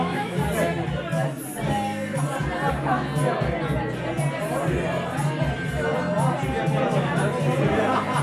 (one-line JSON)
{"title": "Krutenau, Strasbourg, France - AtlanticoBAR", "date": "2014-03-18 23:49:00", "description": "Night Recording on \"Atlantico Café\"", "latitude": "48.58", "longitude": "7.76", "timezone": "Europe/Paris"}